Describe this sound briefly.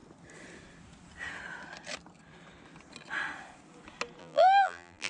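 Ice climber breathing hard between a few sharp strikes of ice axes biting into ice.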